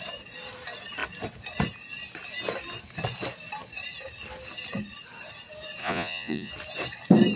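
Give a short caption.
Hands kneading wet, sticky bread dough in a plastic tub.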